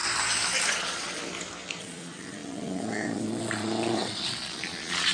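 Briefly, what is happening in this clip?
Yamaha R25's parallel-twin engine accelerating, its pitch climbing.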